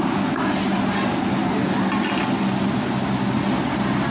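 Food sizzling steadily in a pan, with a few sharp clicks of a utensil against cookware.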